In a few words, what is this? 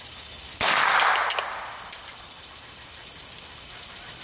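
rifle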